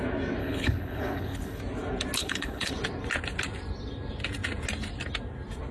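Sharp crinkles and clicks of a small black pouch being opened and handled. They come mostly in a quick cluster about two to three seconds in, with a few more a second later.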